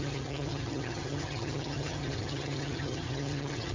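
Chicken stew in wine bubbling faintly in a pan on high heat while a spoon stirs the pieces, over a steady low hum.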